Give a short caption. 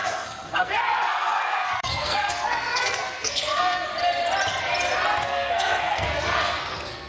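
Sound of an indoor basketball game: players and benches calling out, with the ball bouncing on the court now and then, echoing in a large sports hall.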